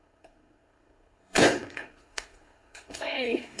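A rubber balloon bursting with one loud pop about one and a half seconds in, struck by an airsoft pellet, followed by a small tick. A girl's voice hums near the end.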